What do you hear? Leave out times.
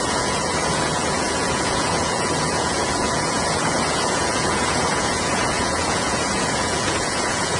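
Steady rushing noise of the aircraft that the aerial footage is shot from, engine and airflow.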